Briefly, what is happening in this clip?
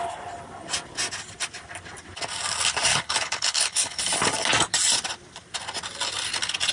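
Scissors snipping through drawing paper, with paper rustling and sliding as the sheets are turned and handled.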